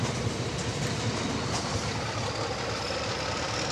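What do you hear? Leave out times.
Long freight train of covered hopper wagons running through at speed behind a Class 66, wheels clattering over the rail joints in a steady roar.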